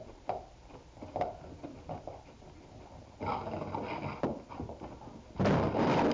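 A dog's paws thump and scrabble on carpet as it runs in its sleep, in irregular knocks that turn into denser scraping about three seconds in. About five and a half seconds in comes the loudest sound, a clatter as the dog scrambles into a wooden board against the wall.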